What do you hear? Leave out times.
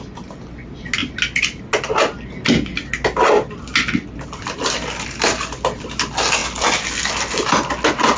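Crinkling and tearing of a foil trading-card pack wrapper, in two longer stretches, amid sharp clicks and taps of cards handled in plastic sleeves.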